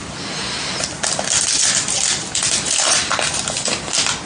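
Foil wrapper of an NBA Hoops trading-card pack crinkling as it is torn open by hand: short, irregular crackles starting about a second in.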